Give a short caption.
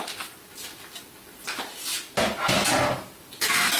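Kitchen dishes and cutlery clattering and clinking in short scattered knocks.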